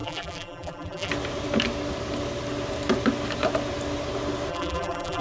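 A 10-inch adjustable wrench clicking against the brass propane fitting as the Gas Stop shutoff is tightened onto the tank valve. A few sharp, irregular metal clicks sound over a steady faint hum.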